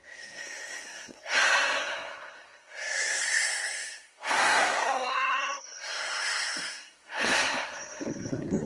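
A person breathing heavily and wheezily while walking uphill, one long noisy breath about every second and a half. Small birds chirp now and then between the breaths.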